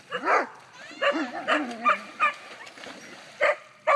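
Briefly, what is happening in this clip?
A dog barking and yelping.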